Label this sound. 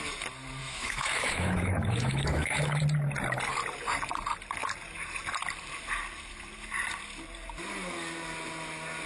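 jet ski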